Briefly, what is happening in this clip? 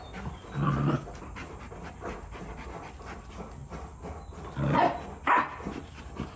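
Rottweiler puppy and its Rottweiler mother play-fighting.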